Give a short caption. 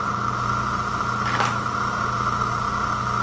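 Steady background hum and hiss.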